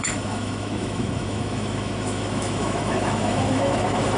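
A single sharp metallic click about a quarter second in, from small metal parts of a disassembled motorcycle starter motor being handled, over a steady low hum.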